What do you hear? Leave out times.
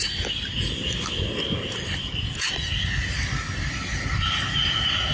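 Insects buzzing steadily in the forest background.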